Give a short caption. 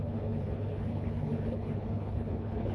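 Steady road and wind noise from a pickup truck at highway speed, heard from its cab through the open back window.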